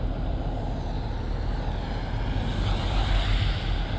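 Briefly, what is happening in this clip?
Road traffic passing on a wet road.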